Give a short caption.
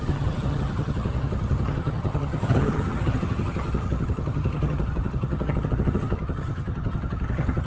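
Motorcycle engine running while riding, with road and wind noise.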